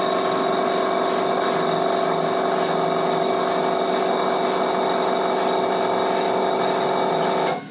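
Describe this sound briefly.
Airbrush air compressor running steadily with a motor hum.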